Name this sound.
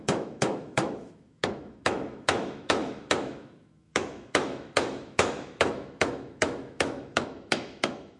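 mallet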